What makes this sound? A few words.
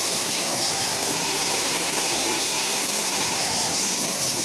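waterfall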